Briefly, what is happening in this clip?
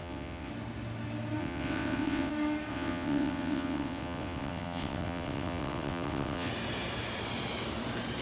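SEPTA electric commuter train pulling into the platform and stopping.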